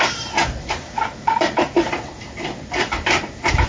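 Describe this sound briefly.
Irregular light clicks and knocks of a solar charge controller being handled and fitted against its wall mounting.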